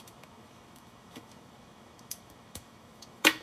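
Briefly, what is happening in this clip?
LEGO bricks being handled and pressed together: scattered light plastic clicks and taps.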